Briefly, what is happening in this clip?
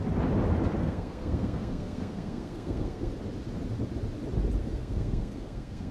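Thunderstorm: thunder rumbling continuously with several sharper, louder claps spread through, over steady rain.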